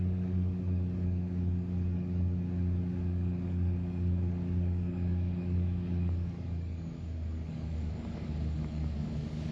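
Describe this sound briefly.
Propeller aircraft's engine and propeller heard from inside the cabin through landing: a steady drone.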